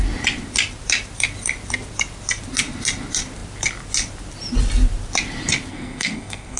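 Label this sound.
paintbrush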